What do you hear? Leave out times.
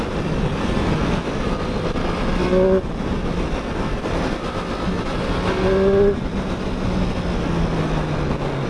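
2020 Triumph Street Triple 765 RS's 765 cc three-cylinder engine and exhaust under way, its pitch climbing several times and dropping suddenly as the revs rise and fall, over a steady rush of wind noise.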